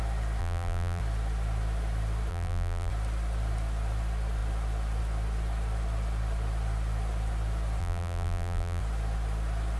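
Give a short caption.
Steady low drone held without change, with a fast beating flutter in its lowest tones and fainter steady tones above. It is made of sustained low organ tones layered with a field recording.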